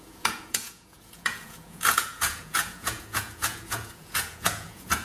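Knife chopping red onion on a plastic cutting board: two single knocks, then from about one and a half seconds in steady chopping at about three strokes a second.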